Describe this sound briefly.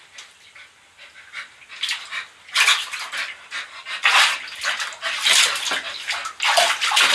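Water splashing and sloshing in a small plastic tub as a dog moves about in it, in short irregular bursts with brief pauses.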